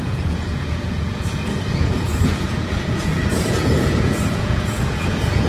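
Italo AGV high-speed electric train rolling past the platform: a steady low rumble, with repeated clicks from the wheels from about a second in.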